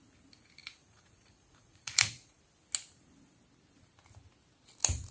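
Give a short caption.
Scattered small clicks and taps from handling and refitting the parts of a spinning reel.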